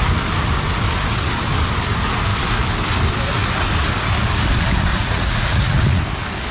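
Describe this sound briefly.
Steady splashing rush of a fountain's falling water, with an uneven low rumble beneath it.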